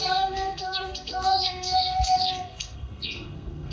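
Birds chirping repeatedly, with a voice holding a few long, level notes through the first three seconds or so.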